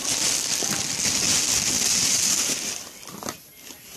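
Crinkling of packaging being handled, for about three seconds, then dying away, with a faint click near the end.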